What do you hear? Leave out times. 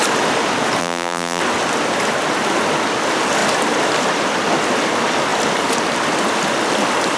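Flooded river in fast flow, rushing water running steadily, with a few brief splashes or knocks now and then.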